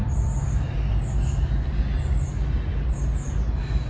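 Steady low machine hum, with faint high chirps that fall in pitch, repeating about once a second and often in pairs.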